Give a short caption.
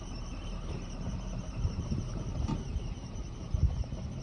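Off-road SUV's engine running low as it crawls down a steep, rutted mud track, with occasional sharp knocks and thuds from the wheels and suspension. A steady high insect drone runs underneath.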